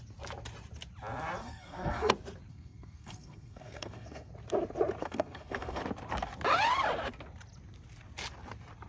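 Vinyl truck canopy sheet being unrolled and pulled down over the back of a kei truck: the plastic sheet rustles and scrapes, with a few sharp knocks and two longer scraping swishes, about one and a half seconds in and about six and a half seconds in.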